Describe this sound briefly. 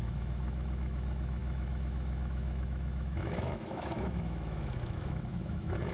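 Audi RS6 C8's 4.0-litre twin-turbo V8 revved repeatedly while parked.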